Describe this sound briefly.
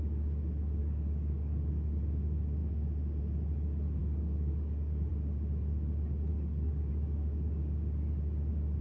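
Steady low roar of cabin noise inside a Boeing 787-9 airliner in flight, heard from a window seat over the wing. It runs even and unbroken, heaviest in the deep bass.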